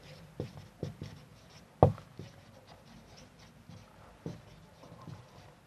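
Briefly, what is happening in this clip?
Marker pen writing on a whiteboard: faint, scattered taps and short strokes.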